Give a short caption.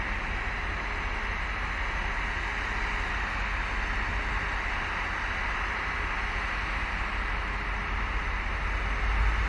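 Steady drone of a standing R110 diesel locomotive and its generator power van idling.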